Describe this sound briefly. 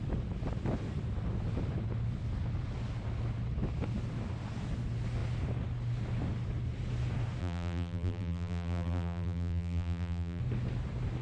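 Fishing boat under way: its engine runs with a steady low drone while water splashes against the hull in irregular surges and wind buffets the microphone.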